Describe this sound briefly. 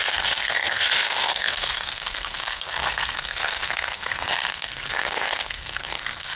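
Crunchy rustling and scraping as a steel bowl scoops and presses a moist, crumbly rice mixture into a pot lined with banana leaves, the leaves crinkling, with a few sharp clicks of metal.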